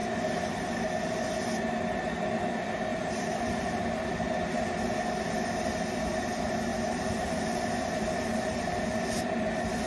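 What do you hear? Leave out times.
Steam spotting gun jetting steam onto the silk, a steady hiss over the spotting machine's hum.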